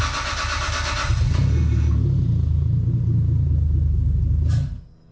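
Toyota 2JZ straight-six in a Mk3 Supra cranking and firing, running for about five seconds and then cutting out. It is starved of fuel: the engine computer reports it is not getting enough fuel, as it is not yet tuned for fuel.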